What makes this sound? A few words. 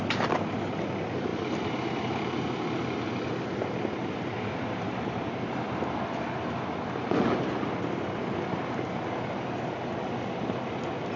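fire engine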